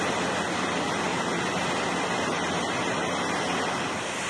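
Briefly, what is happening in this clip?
Steady rush of wind over an outside-mounted camera on a Cessna 177RG Cardinal in flight.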